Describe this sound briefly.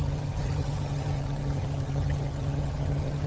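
Steady electrical hum from a sound system: a low buzz of several steady stacked tones that does not change.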